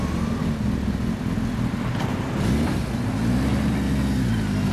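1975 Kawasaki Z1B's 903cc air-cooled inline four idling through its four-pipe exhaust. The engine speed rises slightly about three seconds in.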